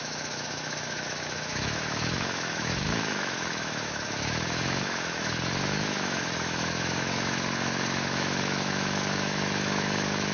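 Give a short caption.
LEGO vacuum engine running flat out: a fast, dense clatter of plastic pistons and valves over a steady rush of air. It starts with a loud hiss.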